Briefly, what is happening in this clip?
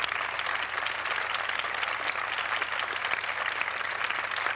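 Theatre audience applauding steadily.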